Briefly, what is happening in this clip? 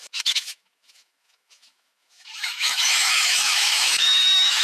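Power drill boring through the hardened steel of an old saw blade.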